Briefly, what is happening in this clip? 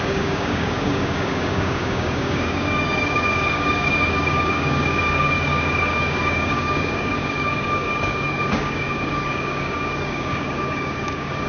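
RER B Z 20900 electric multiple unit pulling away: a steady low hum and whine.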